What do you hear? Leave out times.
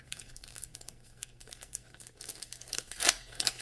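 Foil trading-card pack wrappers crinkling and tearing as packs are ripped open, with cards being handled in between.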